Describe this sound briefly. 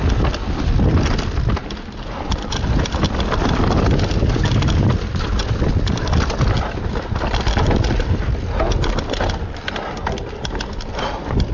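Mountain bike riding fast down a dirt singletrack: knobby tyres rolling and crunching over dirt, roots and rocks, with constant rattling and knocking from the bike over the bumps and a steady low rumble.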